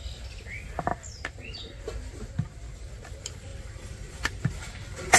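Light knocks and rolling of a wooden rolling pin on a stone rolling board as a ball of dough is rolled out. Birds chirp in the background, with a short rising chirp or two early on and a louder pitched call near the end.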